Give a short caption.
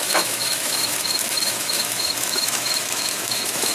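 Crickets chirping in a steady, even pulse, over the faint fizz of burning handheld sparklers, with a few sharp crackles.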